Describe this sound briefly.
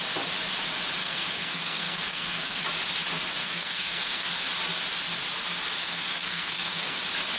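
Cubes of steak sizzling on a hot flat-top iron griddle.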